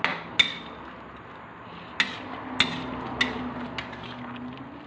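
A metal utensil clicking against a stainless steel pan about six times, each a sharp clink with a short ring, over the low hiss of coconut milk simmering with squash.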